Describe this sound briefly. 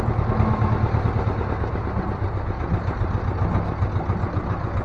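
Ursus C-330 tractor's two-cylinder diesel engine running, heard from inside the cab.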